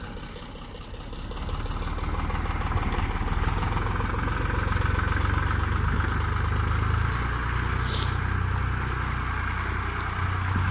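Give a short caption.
Steyr 8050 S16 tractor's diesel engine running steadily as the tractor works through deep snow.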